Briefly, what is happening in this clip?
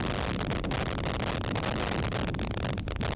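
Loud, steady, static-like rushing noise from a cheap helmet-mounted camera's microphone while cycling: wind and riding noise buffeting the mic, which drowns out everything else.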